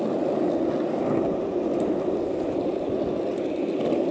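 Skateboard wheels rolling fast over rough asphalt: a steady, even rumble.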